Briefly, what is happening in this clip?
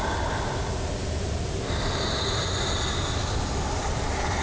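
A person breathing audibly in slow, deep breaths, with two soft breaths.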